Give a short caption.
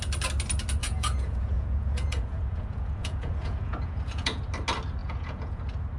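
Boat trailer winch being cranked.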